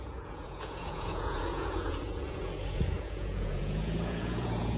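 Outdoor street noise with traffic: a steady low rumble, one sharp thud about three seconds in, and a low steady hum joining near the end, all cutting off suddenly.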